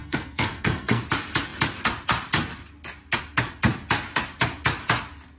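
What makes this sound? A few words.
hammer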